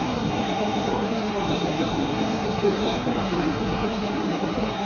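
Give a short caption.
Cabin noise inside a moving MAN Lion's City CNG city bus: the gas engine and tyres make a steady rumble and road hiss, with a faint steady whine over it.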